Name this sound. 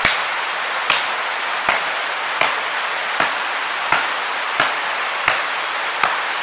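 wood chopping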